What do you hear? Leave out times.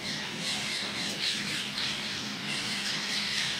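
A large flock of wild parrots flying overhead.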